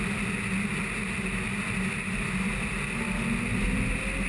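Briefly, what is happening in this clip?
Car cruising at highway speed: steady engine, tyre and wind noise with a few short thumps.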